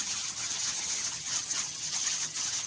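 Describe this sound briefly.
Outdoor ambience.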